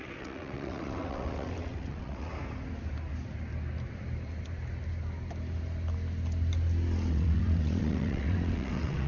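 A motor vehicle's engine running nearby with a steady low hum, growing louder in the second half.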